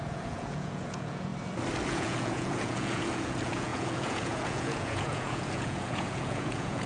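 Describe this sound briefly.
Outboard motors running as boats pass slowly through a channel. First a single Yamaha outboard on a small center-console hums steadily.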